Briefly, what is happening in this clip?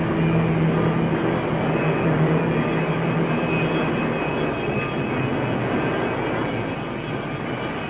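Steel-mill noise on an old film soundtrack.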